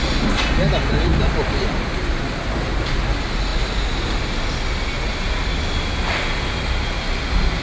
Ln., Sec., Heping E. Rd., Da’an Dist. - in the street
Taipei City, Taiwan, 12 November 2012